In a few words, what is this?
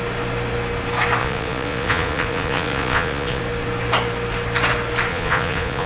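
kitten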